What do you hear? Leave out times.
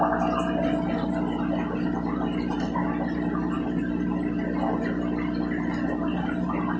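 Aquarium filtration running steadily: water bubbling and trickling over a steady hum, with a few faint ticks.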